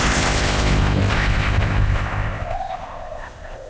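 Tannerite exploding target detonated by a rifle bullet: one very loud blast that overloads the microphone, staying loud for about two seconds before fading away.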